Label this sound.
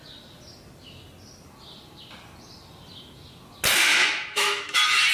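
air rifle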